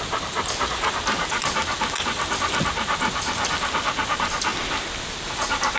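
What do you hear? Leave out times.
A dog panting quickly and steadily, with a few soft low knocks as the pheasant carcass is handled on the truck bed.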